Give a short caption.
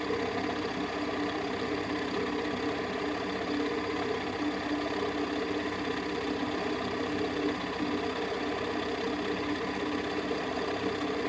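A milling machine's end mill cutting a slot in the crankshaft bar, taking a 20-thou-deep pass.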